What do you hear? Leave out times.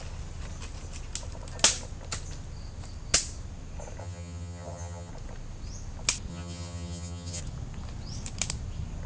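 Dry sticks and twigs snapping and crackling as a small wood campfire is laid and catches.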